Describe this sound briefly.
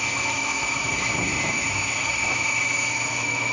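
Table saw switched on and running without load, its blade spinning freely with a steady high whine over a low hum, ready to rip a spruce board.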